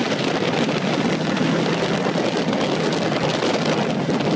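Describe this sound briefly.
Ducati Multistrada's L-twin engine pulling away from walking pace and running hard up to about 50 mph, with wind buffeting the microphone as speed builds.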